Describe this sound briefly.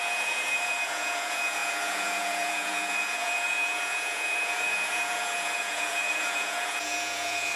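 Electric car polisher running steadily with a high motor whine and hiss as its foam pad buffs the paint.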